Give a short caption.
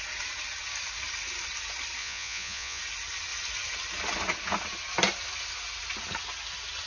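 Oxtail pieces searing in hot fat in a steel pot on a gas burner: a steady sizzle, the browning stage of a braise.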